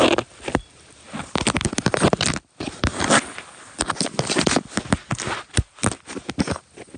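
A phone being picked up and moved about right at its microphone: rubbing and scraping, with a string of sharp knocks and clicks.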